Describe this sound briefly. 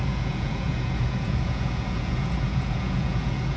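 Goodman gas furnace starting up after a few clicks and knocks.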